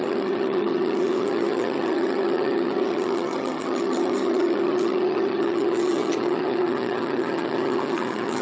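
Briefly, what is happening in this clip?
Steady electric motor hum, even and unchanging.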